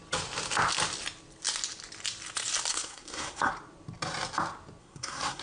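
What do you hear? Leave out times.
Shallots being prepared with a chef's knife on a bamboo cutting board.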